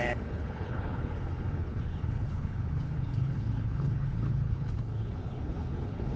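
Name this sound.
doorbell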